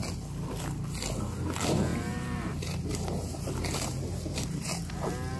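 White cattle grazing: repeated crunching and tearing as they crop grass. A moo about one and a half seconds in and another shorter moo near the end.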